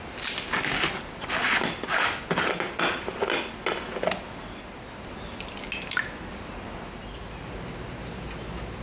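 Red plastic screw cap twisted off a bottle of rust converter, a quick run of sharp plastic clicks and crackles as the cap breaks away from its tamper ring. A shorter clatter of plastic follows a little later, then faint light ticks near the end.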